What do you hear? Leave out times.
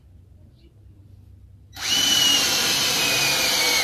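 Cordless drill driving screws into a pine 2x4 frame in two runs.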